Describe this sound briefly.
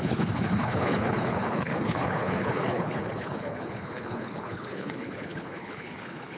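Aerial firework shells bursting.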